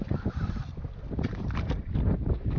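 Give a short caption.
Water slapping and splashing against the side of a small fishing boat.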